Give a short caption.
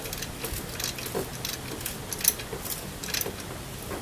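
A wrench clicking and clinking on the alternator pivot bolt as it is tightened to lock the serpentine belt's tension.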